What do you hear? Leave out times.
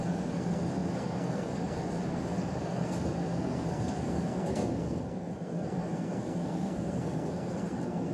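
Steady running and equipment noise heard inside a Jeumont metro car as it pulls into a station and stands at the platform, with a strong low hum throughout.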